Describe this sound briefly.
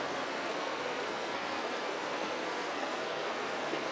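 Steady, even rushing noise.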